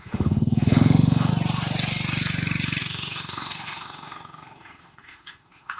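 A motor vehicle engine going past close by: it comes in suddenly about half a second in, is loudest around a second in, and fades away over the next few seconds.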